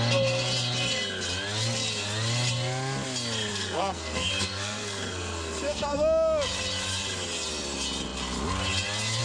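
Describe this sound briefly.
Two-stroke brushcutter engine running hard, its pitch dipping and recovering again and again as the blade bites into thick brush. The strained note comes from the thick stalks, not from the blade striking the soil.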